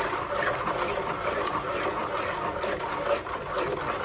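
A ladle stirring thick homemade soap batter in a bowl: steady wet sloshing with light clicks of the ladle against the bowl. The batter is frying oil, lye and salt being worked towards its setting point.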